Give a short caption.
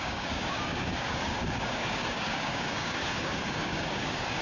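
Heavy surf breaking and washing up the shore, with wind buffeting the microphone in irregular gusts.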